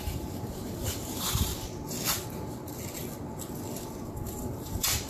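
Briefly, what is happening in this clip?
Athletic tape being pulled off the roll and torn in short pulls while a heel lock is wrapped around an ankle, with hands rubbing the strips down. A few sharp snaps stand out.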